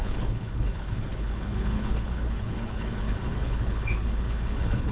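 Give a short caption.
Iveco F1CFA401A 3-litre CNG engine of an MMI Urby LE city bus running under way, heard from inside the bus, its pitch falling and rising a few times as the bus slows and pulls away. A heavy low road rumble and a steady air hiss run underneath.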